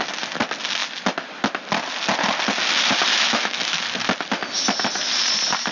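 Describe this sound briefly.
Dense, loud crackling of many sharp irregular pops over a steady hiss.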